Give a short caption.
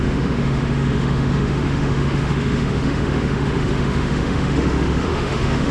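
Toyota LandCruiser 76 Series engine running steadily under load as the four-wheel drive tows its trailer through a shallow river crossing, the engine note shifting a few times along the way.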